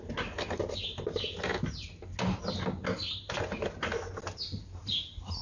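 Small birds chirping in short calls that fall in pitch, over scattered plastic clicks and rattles as wiring connectors are handled and plugged into a truck door panel; the sharpest click comes about halfway through.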